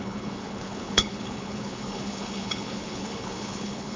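White beans and diced onion, carrot and celery sizzling gently in a stainless sauté pan on a gas burner while being stirred, over a steady low hum. A sharp metal clink of the utensil against the pan comes about a second in, and a lighter tick near the end.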